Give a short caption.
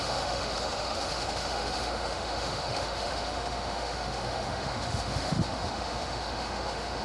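DT-75 crawler tractor with a DZ-42 dozer blade, its diesel engine running steadily as it pushes through tall weeds, slowly fading as it moves away. A few brief knocks stand out.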